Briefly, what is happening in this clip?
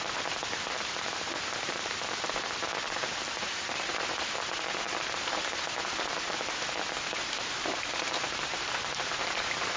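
Steady rain falling, with a dense pattering of raindrops and many small sharp drips scattered through it.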